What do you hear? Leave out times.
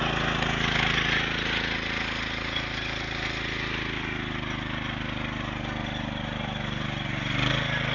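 Datsu motor hoe's small engine running steadily under load while its rotary tines chop through soil and weeds.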